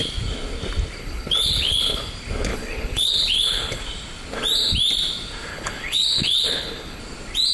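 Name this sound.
bird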